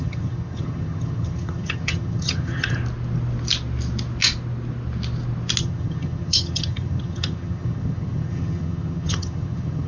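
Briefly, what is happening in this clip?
Small metal clicks and taps of a Ruger New Vaquero revolver's parts being worked by hand, scattered and irregular.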